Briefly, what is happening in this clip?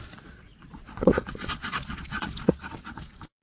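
Metal clicking and scraping as pliers work a hooked lure free from a grouper's mouth.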